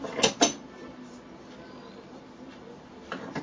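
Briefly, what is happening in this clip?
A hammer striking a wood chisel cut into a wooden workpiece clamped in a bench vise.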